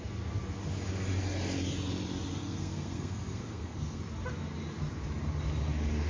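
Road traffic on a wet street: a steady low engine rumble, with tyre hiss swelling as a vehicle passes about one to two seconds in.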